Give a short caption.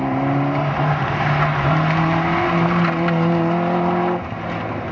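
Front-wheel-drive rally cars at full throttle on a loose gravel stage, engines revving hard with gear changes and gravel noise from the tyres.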